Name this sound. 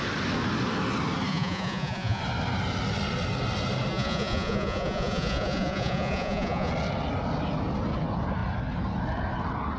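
missile launch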